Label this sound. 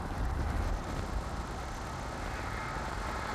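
diesel locomotive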